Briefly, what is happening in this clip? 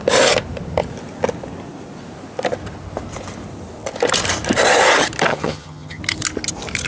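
Utility knife slicing through roofing felt (tar paper) along a board used as a straightedge.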